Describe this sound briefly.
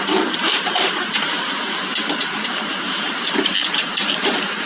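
Rubber refrigerator door gasket being pressed and worked into its groove along the door edge by gloved hands: irregular clicks, snaps and short rubbing noises over a steady hiss.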